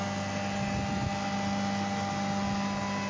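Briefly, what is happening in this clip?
Heavy-duty 3 HP commercial gravy machine running steadily as it grinds a wet paste, with a constant motor hum.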